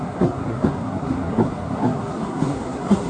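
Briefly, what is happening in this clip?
Loco-hauled electric passenger train of Mk3 coaches running past over pointwork.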